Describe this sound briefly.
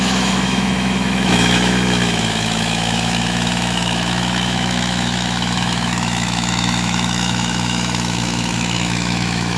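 Farmtrac 60 tractor's diesel engine pulling a rotavator through waterlogged mud.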